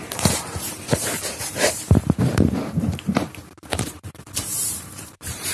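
A sheet of notebook paper rustling and crackling as it is handled and slid about on a table, in a run of irregular crinkles and taps.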